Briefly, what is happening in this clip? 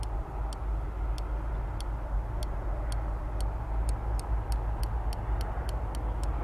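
Fishing reel ticking in a long run of even clicks that speeds up and slows down while a hooked fish is played.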